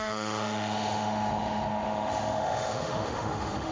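Hangar 9 Beast giant-scale RC biplane's 100cc engine and propeller at high throttle, a steady drone on one pitch as the plane climbs out just after takeoff.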